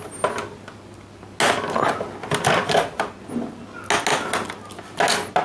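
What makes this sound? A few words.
tools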